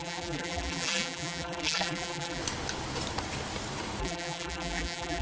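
Wooden tongs knocking against the stainless steel inner pot of an Instant Pot as cooked ribs are lifted out: two sharper clacks about a second in, with a few light ticks around them.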